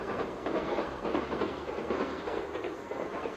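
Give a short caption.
Electric train of the Toyama Chiho Railway main line running past at close range, its wheels clattering rapidly over the rail joints in a steady, continuous rumble.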